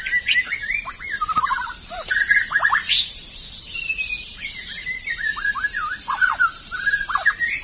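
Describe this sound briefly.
A songbird singing a varied string of whistled phrases and quick note runs, phrase after phrase with short gaps, over a steady high-pitched drone.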